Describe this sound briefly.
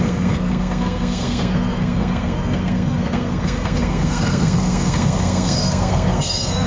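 A GO Transit push-pull train of bilevel coaches rolling slowly past, a steady rumble of wheels on rail with thin high-pitched wheel squeal in the first part.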